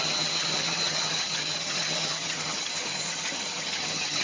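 Puffed corn snack extrusion line running: a steady, loud machine din with a constant high whine and a low hum.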